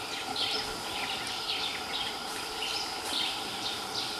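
Forest ambience: birds chirping in short, irregular notes, two or three a second, over a faint steady drone of insects.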